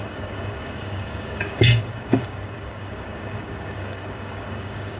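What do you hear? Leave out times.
Metal garden hand tools knocking against each other in a cardboard box as they are handled.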